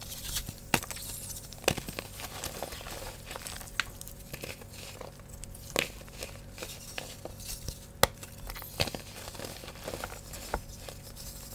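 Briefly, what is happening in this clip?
Fresh blocks of Sports Chalk gym chalk crushed and crumbled by hand: dry crunching and crumbling, with sharp snaps of breaking chalk at irregular intervals.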